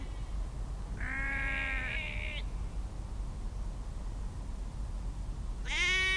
Nortower Lodges, Shetland Islands, UK - Sheep
When I came home to Nortower Lodges, where I stayed in Shetland for Shetland Wool Week and for the North Atlantic Sheep and Wool conference, I heard a lot of baaing in the fields. I think this was the day when the ewes were separated from their ram lambs and the lambs were sent for meat. It was a lot of baaing, late into the night and I stood for a while and listened before heading to my bed.